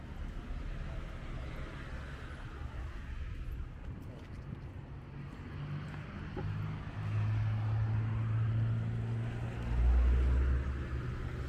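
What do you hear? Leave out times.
City street traffic: car engines running and tyres on the road.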